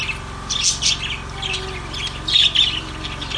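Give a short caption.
A large flock of budgerigars chattering continuously: many short, high chirps and squawks overlapping without a break.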